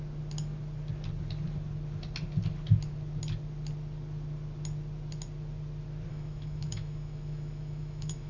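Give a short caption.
Computer mouse clicks, a dozen or so at irregular intervals, over a steady low hum.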